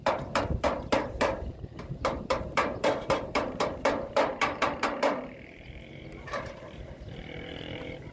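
A rapid, even series of hard knocks, about three to four a second, for some five seconds. Then it stops and a faint, wavering pitched sound follows.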